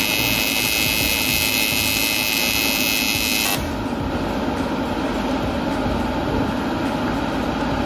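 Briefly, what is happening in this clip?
Square-wave AC TIG welding arc from a Taiwan Power TIG-200ADP inverter welder, set without pulse, buzzing steadily.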